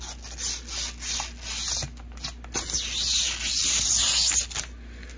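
Clear protective plastic film being peeled off a new computer keyboard. First come several short, rasping rips, then one long continuous peel lasting about two seconds, which stops shortly before the end.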